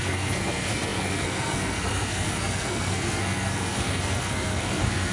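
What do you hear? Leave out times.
Norfolk Southern diesel locomotives passing close under power, pulling away off a siding, with a loud, steady deep engine drone.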